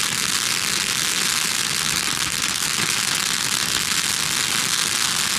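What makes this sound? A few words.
firework fountain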